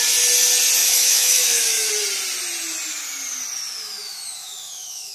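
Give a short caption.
Compact trim router lifted out of the cut with a knock, its motor whine jumping up as the load comes off.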